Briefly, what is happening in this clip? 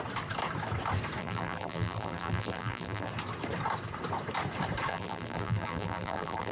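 Mastiff puppies chewing raw turkey, bones and all, with wet smacking and licking and many sharp cracks and crunches of bone.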